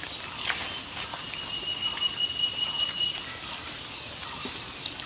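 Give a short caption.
Birds chirping steadily.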